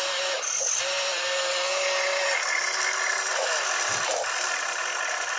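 Electric motors of a radio-controlled model excavator whining as it lifts its boom and swings toward the dump truck. The pitch steps higher about two and a half seconds in, with a short glide near four seconds.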